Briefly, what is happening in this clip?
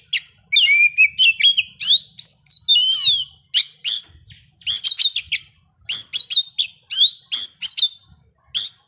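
Young oriental magpie-robin (kacer) singing loudly: rapid, varied strings of whistles, chatters and sliding notes in quick bursts, with a few short pauses between phrases.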